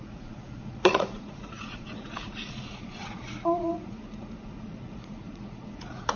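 A clear plastic cup knocked down on a stone countertop about a second in, followed by light rubbing and handling of plastic cups and slime, with two small taps near the end.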